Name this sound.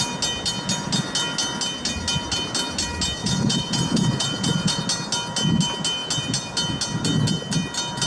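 crossing bell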